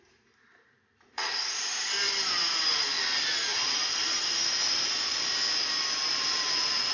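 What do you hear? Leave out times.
A few scattered knocks.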